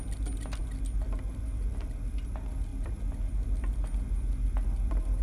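Sound-designed ambience of a giant machine: a steady deep rumble with small mechanical clicks and ticks at irregular intervals and a faint high whine above.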